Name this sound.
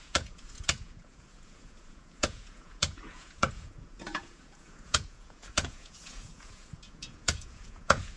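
chopping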